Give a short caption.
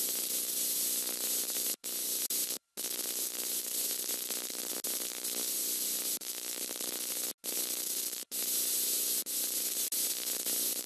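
Steady static hiss with a faint low hum from an otherwise empty soundtrack, cut by brief dropouts to silence several times.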